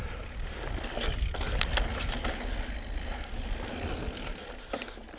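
Mountain bike rolling along a dirt singletrack trail: steady tyre noise and low rumble, with scattered clicks and rattles from the bike over bumps. A heavy low thump comes near the end.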